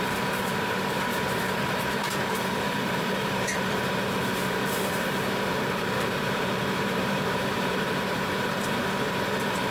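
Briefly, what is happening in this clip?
A steady machine hum from kitchen equipment running, over a pan of tteokbokki sauce boiling, with a few soft pops from bursting bubbles.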